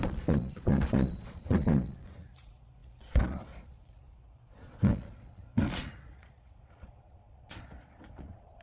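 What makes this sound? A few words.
feed trough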